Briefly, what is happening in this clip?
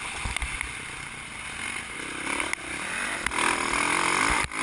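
Dirt bike engine revving up and easing off again and again as the rider works the throttle through the gears, heard from the rider's helmet. Short sharp knocks and clatter come from the bike going over bumps.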